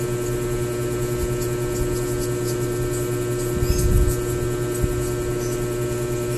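Steady electrical room hum with faint small clicks and scratching from a paintbrush dabbing paint onto a small hand-held ball, and a soft low bump about three and a half seconds in.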